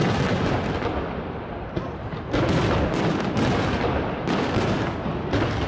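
Fireworks display: a rapid series of loud aerial shell bangs, several a second, with a rumbling din between them. The bangs ease off briefly about one and a half seconds in, then come thick and fast again.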